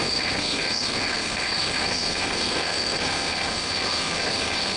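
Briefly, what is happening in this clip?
Crickets chirping steadily in a grassy meadow.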